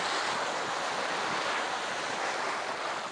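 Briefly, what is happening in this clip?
Sea surf.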